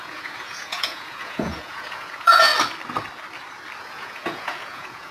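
Metal spoon knocking and clinking against the cooking pan as ghee goes into the curry: a few light clicks, a dull knock, and one loud ringing clink about two and a half seconds in, over a faint steady hiss.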